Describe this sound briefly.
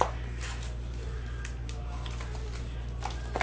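Foil trading-card packs and cards being handled on a table.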